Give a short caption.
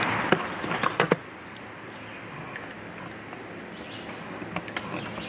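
A passing vehicle.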